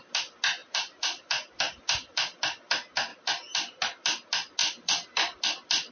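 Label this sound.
hand tool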